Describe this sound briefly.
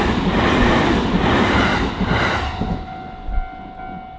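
Japanese level-crossing warning bell dinging in a steady repeating rhythm.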